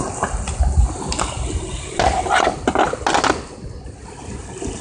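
Maverick Scout RC rock crawler knocking against boulders: a cluster of sharp clatters from its tyres and plastic body on rock, bunched between about two and three and a half seconds in, over the faint lapping of water at the shore.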